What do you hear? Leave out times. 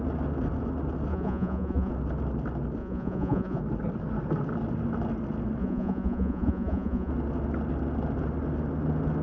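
Triumph TR7's four-cylinder engine running steadily as the car drives slowly along a concrete track, a steady low drone with road noise, heard from inside the cabin.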